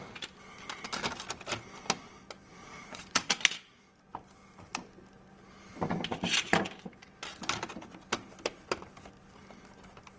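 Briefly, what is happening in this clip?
Irregular plastic clicks and knocks from a white outlet cover plate and the switch and outlet devices being handled, shifted and fitted against ceramic tile, coming in scattered clusters with quiet gaps between.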